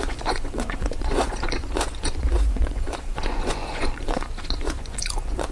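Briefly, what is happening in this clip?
Close-miked eating sounds: a person crunching and chewing mouthfuls of spicy ramen noodles and crisp raw greens, with many small wet clicks.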